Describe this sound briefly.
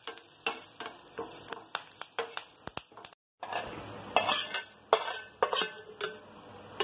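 Curry leaves frying in hot oil for a tempering.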